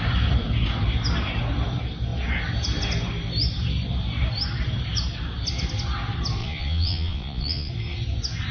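A small bird chirping over and over, short high notes that sweep upward, about one to two a second, with a faint steady outdoor hum beneath.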